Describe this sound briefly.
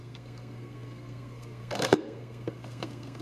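NutriBullet personal blender pulsing chunky tomato salsa.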